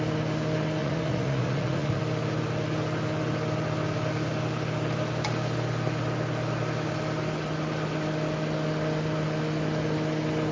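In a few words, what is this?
hum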